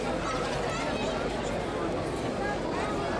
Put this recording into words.
people on main town square are listening and youngster are playing around...